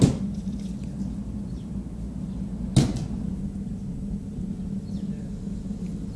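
Two sharp knocks over a steady low hum: a quick double knock at the start and a single knock about two and a half seconds in.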